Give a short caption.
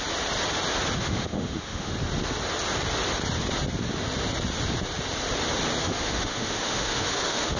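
Heavy thunderstorm downpour, a dense steady rush of rain.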